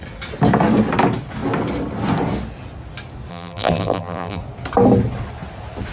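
Clunks and clatter of a milking machine's claw and hoses being handled as they come off the cow. There is a knock under a second in, another near four seconds, and the loudest just before the end, with fainter rustling between.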